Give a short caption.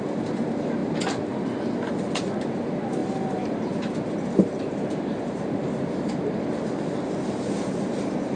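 Steady low rumble and hum inside a stationary E2 series Shinkansen car, with a few sharp clicks.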